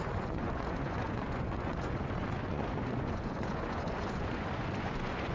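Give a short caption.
Steady wind noise buffeting the microphone of a camera riding on a soapbox car at speed, over the rumble of the unpowered cart rolling down the asphalt.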